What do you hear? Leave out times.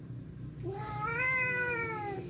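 Domestic cats yowling in a tense standoff.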